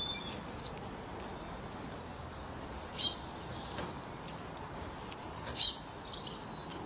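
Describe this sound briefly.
Small songbirds singing.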